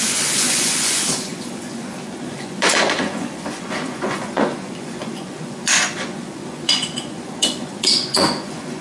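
Kitchen tap running for about a second and a half, then stopping. After that come a series of sharp clinks and knocks as a glass liquor bottle is handled on a countertop and a metal pour spout is pushed into its neck.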